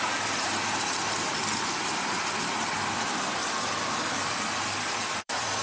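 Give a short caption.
Small electric-motor-driven feed machinery, a feed mixer with auger conveyor and a flat-die pellet mill, running under load with a steady, loud mechanical noise and a low hum.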